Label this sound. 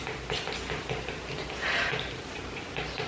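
dog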